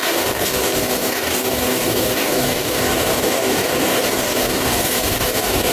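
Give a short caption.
Dog grooming dryer running steadily, a strong rush of air over a motor hum, its nozzle blowing through a Great Pyrenees' thick coat.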